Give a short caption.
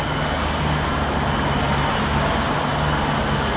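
Steady road traffic noise.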